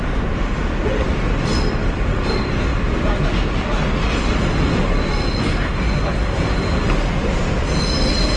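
New York City subway train running on its rails, heard from inside the car: a steady, loud rumble, with high-pitched wheel squeals coming and going and strongest near the end.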